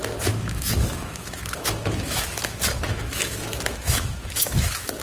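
Hands squeezing and pressing a large mound of thick pink slime, giving irregular soft crackles, clicks and squishes.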